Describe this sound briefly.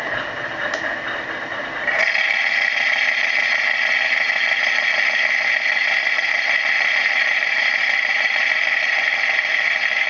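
Victor engine lathe running with a brass pump impeller spinning in the chuck while a boring bar cuts the impeller's bore oversize.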